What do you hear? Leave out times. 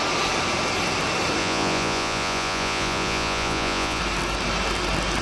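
Steady wind rush and road noise of a motorcycle at about 80 km/h, heard through a helmet-mounted camera. Beneath it, the Honda ST1300 Pan European's V4 engine runs faintly.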